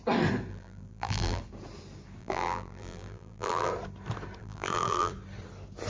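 A man's hard, breathy gasps, six of them about a second apart.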